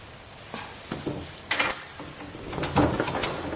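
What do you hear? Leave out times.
Hand tubing cutter being turned around copper tubing, with scraping stretches as it cuts, and clicks and knocks of the tool, copper pipe and copper elbow fittings being handled on a wooden board.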